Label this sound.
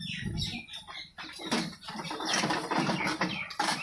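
cart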